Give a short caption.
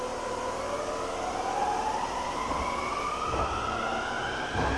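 Enshu Railway electric train pulling away from the platform: its traction motors give a whine of several tones that rises steadily in pitch as the train picks up speed.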